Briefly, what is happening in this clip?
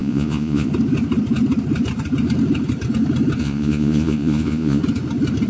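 1962 Mercury Comet's engine idling steadily, running off the battery alone with its new single-wire alternator not yet connected.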